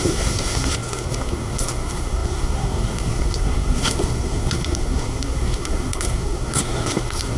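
Steel locking forceps working a lure hook out of a pike's mouth: irregular sharp metallic clicks and small rattles over a low background rumble.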